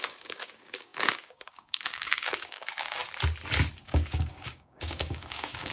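Small clear plastic bags of diamond painting drills crinkling and rustling as they are handled and laid out in strips on a table, with a few soft low knocks in the second half.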